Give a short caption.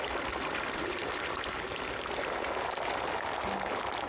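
Beaten eggs frying in hot oil in a metal pan: a steady sizzle with constant small crackles and spits.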